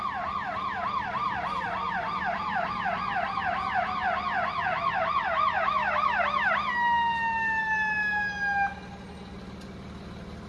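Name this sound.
fire truck siren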